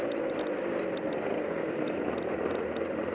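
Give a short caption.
Junior racing kart's two-stroke engine running at low revs as the kart rolls slowly, heard from the onboard camera, with scattered light rattling and ticking from the kart.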